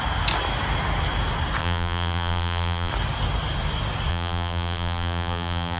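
Steady, high-pitched chorus of insects, several unbroken tones at once, over a continuous low rumble.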